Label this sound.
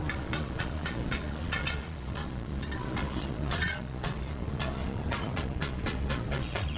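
meat cleaver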